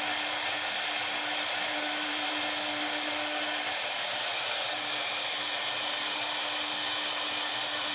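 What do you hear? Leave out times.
Both spindles of a 1325 double-spindle CNC router running steadily, V-bits engraving a wooden board: a constant hum with high whine over an even cutting hiss.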